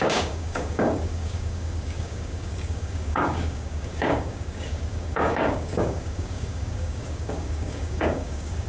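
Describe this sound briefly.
Heavy wooden pestle mashing boiled carrots in an earthenware bowl.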